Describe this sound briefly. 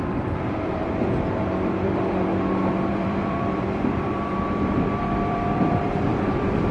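JR 205 series electric train running, heard from inside a motor car with externally ventilated MT61 traction motors.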